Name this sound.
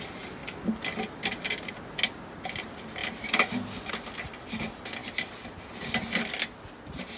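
aluminium duct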